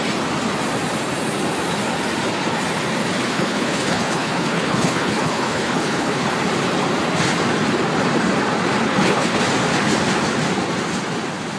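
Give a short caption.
Freight train of tank cars rolling past: a steady rumble and rush of steel wheels on rail with some clicks.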